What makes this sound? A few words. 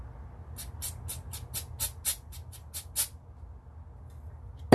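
spray can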